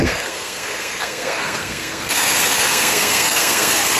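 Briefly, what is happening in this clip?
Steady rushing of a nearby waterfall.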